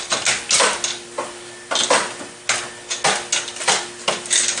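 Screwdriver turning a screw into the metal expansion-slot bracket of a PC case, fastening a graphics card: a string of short, irregular clicks and scrapes about every half second.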